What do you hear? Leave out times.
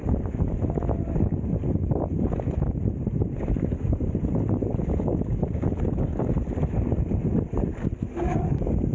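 Wind buffeting the microphone of a bike-mounted camera on a fast mountain-bike ride along a dirt forest trail, with tyres rolling over dirt and frequent knocks and rattles as the bike hits bumps.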